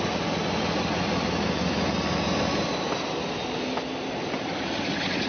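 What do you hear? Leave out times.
Class 47 diesel-electric locomotive's Sulzer twelve-cylinder engine working hard with the train on the move, passing under a brick overbridge.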